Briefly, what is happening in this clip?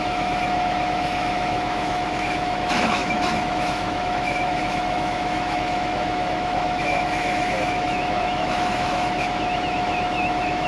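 Fire engine running at the fireground, its engine and pump making a steady hum with a constant whine over a noisy wash.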